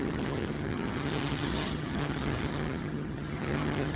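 Hurricane wind and rain outside the house, a steady rushing noise that swells and eases slightly.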